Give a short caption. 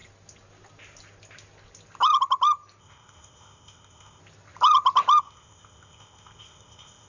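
Zebra dove (perkutut) cooing.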